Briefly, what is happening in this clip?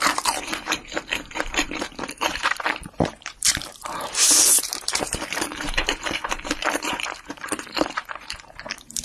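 Close-miked eating: wet chewing with many small crackly mouth clicks, and noodles slurped in with chopsticks.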